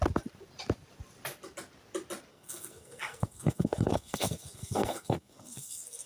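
ASMR handling sounds played through a TV speaker: a run of sharp taps and clicks as a cardboard gift box is opened, with a soft crinkling rustle of foil-wrapped chocolate bars near the end.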